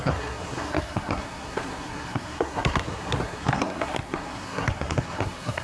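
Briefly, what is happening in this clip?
Large aerial fireworks display: a continuous barrage of many shells bursting at once, dense crackling and popping over a low rumble.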